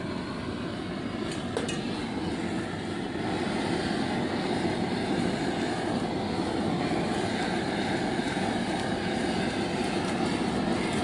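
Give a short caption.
Handheld gas blowtorch fed by a hose.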